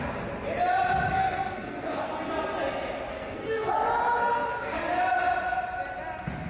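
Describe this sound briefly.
Coaches and spectators shouting in an echoing gym.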